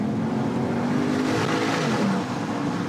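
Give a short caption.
Mercedes-AMG C63's V8 engine heard from inside the cabin, accelerating and easing off again and again: its pitch climbs and drops several times, with tyre and road noise underneath.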